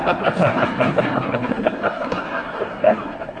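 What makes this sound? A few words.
audience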